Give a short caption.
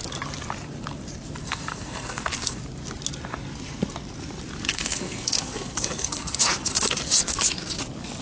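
A climber moving on rock and handling gear: scattered clicks, scrapes and crunches.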